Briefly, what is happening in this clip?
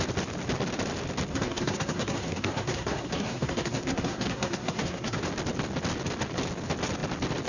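Corvair air-cooled flat-six engine and propeller of a Pietenpol open-cockpit monoplane running steadily in flight, mixed with heavy wind buffeting on the microphone. It makes a loud, rapid, unbroken crackle.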